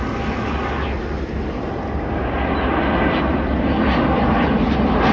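Bombardier Global 6000 business jet's twin turbofan engines on approach with landing gear down, a steady jet rumble that grows louder as the plane comes nearer overhead.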